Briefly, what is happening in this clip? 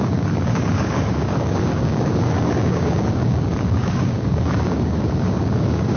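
A steady, low rumbling drone that holds an even level throughout, with no voice or distinct knocks in it.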